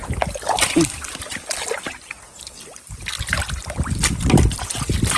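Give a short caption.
Hands groping and sloshing through shallow muddy water and soft mud, with irregular splashes and squelches while feeling for fish.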